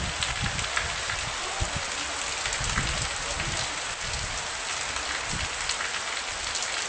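Heavy rain pouring steadily, with irregular low thumps underneath.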